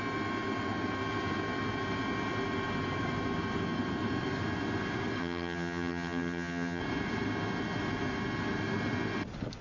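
Passenger aircraft's engines running steadily, heard from inside the cabin: a dense rush with a steady whine of several high tones on top. It cuts off suddenly near the end.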